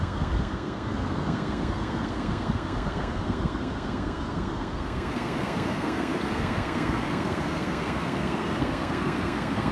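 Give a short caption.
Ocean surf washing in as a steady rushing noise, with wind on the phone's microphone.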